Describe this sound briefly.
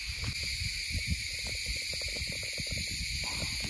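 Steady high-pitched chorus of forest insects, with irregular low thuds of footsteps on a trail underneath.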